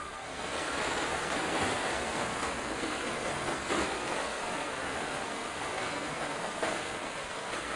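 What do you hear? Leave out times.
A steady loud rushing hiss, with faint clicks and rattles of plastic steering column shrouds being pried apart and handled.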